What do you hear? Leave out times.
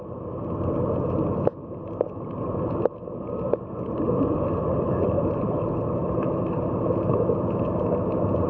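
Scuba diver's exhaled bubbles from the regulator rushing and gurgling past the underwater camera housing, with many small clicks.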